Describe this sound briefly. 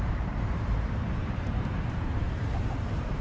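Road traffic with a steady low rumble.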